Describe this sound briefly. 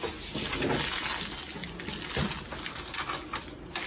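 Handling noise from the plastic housing of a Zebra ZC100/300 series card printer being turned over and set down: scattered clicks and knocks.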